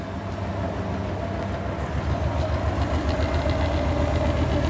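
Grundig front-loading washing machine's drum spinning up in a short intermediate spin, with a steady motor whine over a rhythmic low thumping that grows louder as the speed builds. The load of towels is off-balance, so the machine wobbles as it spins.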